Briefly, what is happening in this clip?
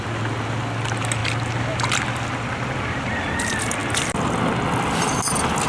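Raw chicken pieces being turned and rubbed by hand in a metal bowl, wet squelching and scraping over a steady background hiss.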